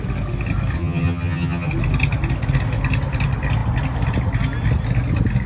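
Hot rod pickup truck's exposed engine running with a low rumble as the truck drives past and pulls away.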